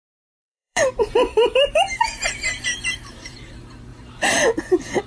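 Silence, then about a second and a half in a person starts laughing in short bursts, louder again near the end.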